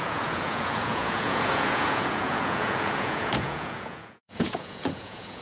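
A steady rushing noise, then a sharp knock of a car door about three seconds in; after a brief gap, two lighter clicks of a car door.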